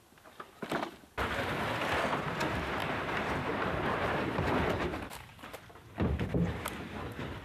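Steady rain noise that starts suddenly about a second in and dies away a few seconds later, followed by a few low, heavy thuds near the end.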